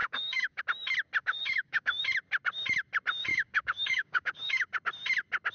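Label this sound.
grey francolin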